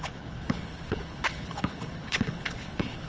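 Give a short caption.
A basketball being dribbled on an outdoor asphalt court.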